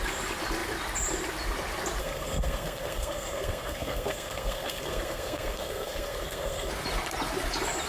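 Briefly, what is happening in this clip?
Small spring-fed forest stream trickling and running steadily.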